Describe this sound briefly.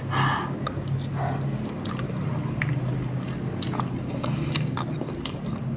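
A child eating chicken noodles close to the microphone: chewing and mouth noises, with scattered sharp clicks, over a steady low hum.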